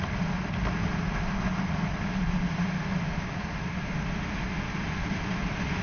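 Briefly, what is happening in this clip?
Wind buffeting the action camera's microphone, with mountain-bike tyres humming on asphalt, as the bike rides along a paved road.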